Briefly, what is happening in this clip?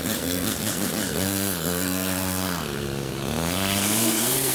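String trimmer running and cutting grass, its pitch swinging up and down again and again as the line bites and frees.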